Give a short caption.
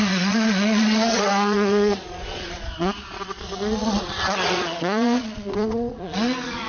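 Husqvarna TC85 85cc two-stroke motocross bike engine revving hard under a rider, its pitch rising and falling with the throttle.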